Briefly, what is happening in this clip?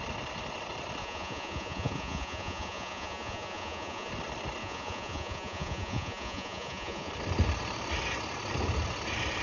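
International garbage truck's diesel engine idling steadily, with a few separate knocks and thumps.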